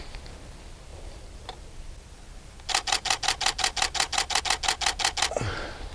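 Canon DSLR shutter firing in a rapid continuous burst, about six sharp clicks a second for roughly two and a half seconds, starting about two and a half seconds in.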